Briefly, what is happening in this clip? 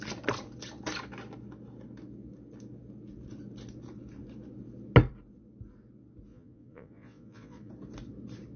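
A deck of cards being shuffled by hand: runs of quick flicking clicks as the cards slide and riffle, broken by a few sharp knocks.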